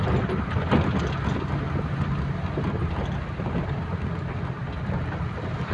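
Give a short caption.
Steady engine and road rumble heard from inside a moving vehicle on a dirt road.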